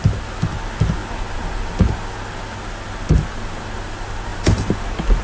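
Computer keyboard keystrokes: a handful of scattered, irregular key taps while an address is typed, with one sharper tap about four and a half seconds in, over a steady low hum.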